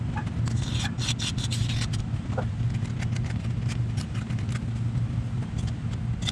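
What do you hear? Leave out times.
Small metallic clicks and scrapes of gloved hands and a tool working on the exposed cylinder head and rocker gear of a Honda CRX engine, over a steady low hum.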